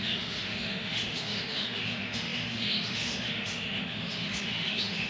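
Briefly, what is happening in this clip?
Many budgerigars chattering and chirping at once, a dense, unbroken warble of short calls, over a steady low hum.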